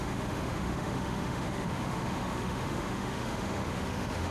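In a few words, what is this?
diesel engine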